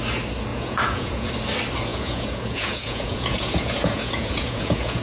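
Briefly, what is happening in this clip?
A thick batter of chopped vegetables, egg and tempura mix being mixed by hand in a ceramic bowl.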